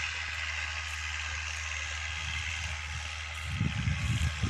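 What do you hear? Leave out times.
Distant tractor engine running steadily while ploughing the field.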